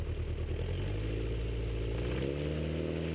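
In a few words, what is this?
biplane engine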